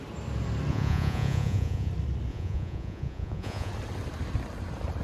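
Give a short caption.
Road traffic on a wet street.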